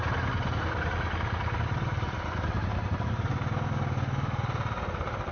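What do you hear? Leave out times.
Royal Enfield motorcycles, an Interceptor 650 parallel twin in the lead, crawling over a rocky off-road trail in low gear, engine notes rising and falling with the throttle, with a few sharp knocks.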